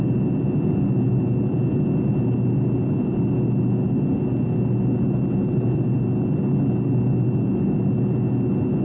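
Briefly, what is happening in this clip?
Rolls-Royce Tay turbofan of a Fokker 70 running steadily in flight, heard inside the cabin: an even low roar with a thin, steady high whine over it.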